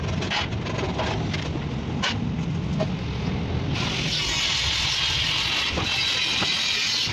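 A couple of knocks, then a steady rasping hiss for about three seconds: the sheet-metal outer casing of a water heater sliding down over the tank's fibre insulation wrap.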